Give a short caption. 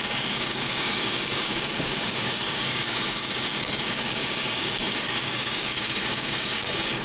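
Hot air rework station blowing a steady hiss as it heats the solder in a circuit board's through-holes to melt it for removal, with a few faint clicks.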